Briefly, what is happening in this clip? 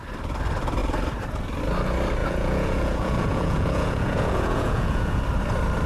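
Honda CRF300L's single-cylinder four-stroke engine running under a rider on a dirt trail, its note rising and falling with the throttle.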